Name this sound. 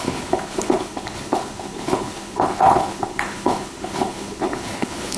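screwdriver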